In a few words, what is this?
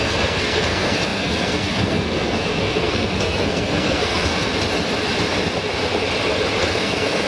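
train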